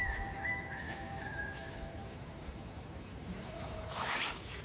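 Steady high-pitched drone of insects. A few short whistled notes come in the first two seconds, and there is a brief rustle about four seconds in.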